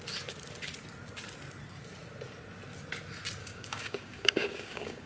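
Scattered light clicks and knocks in a quiet room, with a sharper knock about four and a half seconds in.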